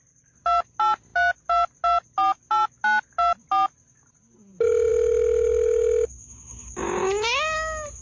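Touch-tone phone keypad dialing a number: about ten quick two-pitch beeps in a row, then a long steady phone tone. Near the end comes a short call that rises in pitch.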